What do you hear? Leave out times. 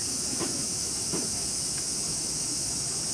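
Steady, high-pitched chorus of cicadas buzzing without a break.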